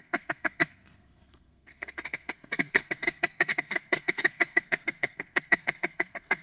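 A hunter's mallard duck call blown in a fast, even run of quacks, about six a second, breaking off for about a second near the start and then running on. This is calling meant to get the attention of circling ducks.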